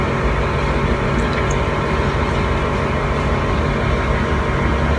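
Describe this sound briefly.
Steady mechanical hum with water bubbling: a small pump running and churning the water in a plastic tub.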